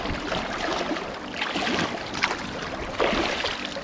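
Shallow river water splashing and gurgling around a wading angler's legs, with a few louder splashes.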